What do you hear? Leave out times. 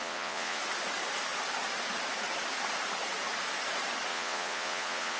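Steady rushing of a stream, water spilling over a small stone weir into a pond. Its tone shifts abruptly a few times.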